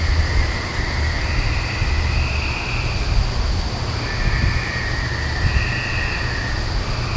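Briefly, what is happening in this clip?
Outdoor night chorus: a steady high-pitched insect-like trill.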